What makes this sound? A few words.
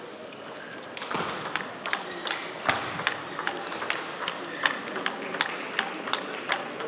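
table tennis ball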